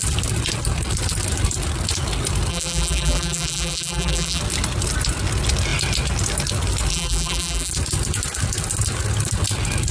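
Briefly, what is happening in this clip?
Wood fire crackling, with irregular sharp pops over a low steady rumble.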